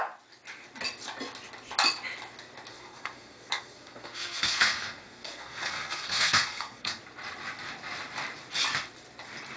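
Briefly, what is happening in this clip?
A small puppy barking in several short, sharp yaps at a remote-controlled toy car, mixed with the clatter of the toy car's plastic wheels and body on a hard floor.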